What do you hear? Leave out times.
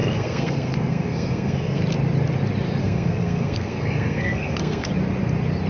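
Steady low rumble.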